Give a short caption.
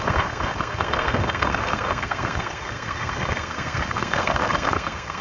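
Small motorcycle engine running while riding along a road, under a steady rush of wind and road noise over the microphone.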